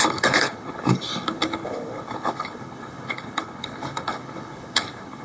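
Scattered small clicks and taps of a screwdriver backing out the tiny screws of a laptop graphics-card cooler, with a cluster of louder clicks just under half a second in and one sharp click about four and a half seconds in.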